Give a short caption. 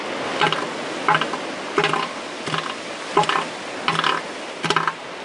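Male northern elephant seal giving its pulsed threat call.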